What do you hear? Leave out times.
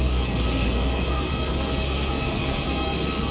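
Steady mechanical drone of an airliner being pushed back by a towbarless tug, with many steady whining tones.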